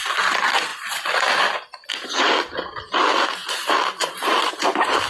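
Refrozen block ice thickly coated in matcha powder being bitten and chewed: dense crunching with sharp cracks, a brief pause about one and a half seconds in, then more crunching.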